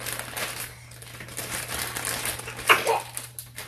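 Thin clear plastic packaging crinkling and rustling as a unicorn headband is handled and pulled out of it, with one sharper, louder sound about three seconds in.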